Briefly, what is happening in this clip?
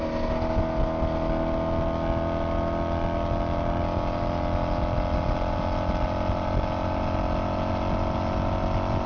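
Maserati Quattroporte Sport GTS's 4.7-litre V8 and exhaust pulling hard at high speed, its pitch climbing slowly.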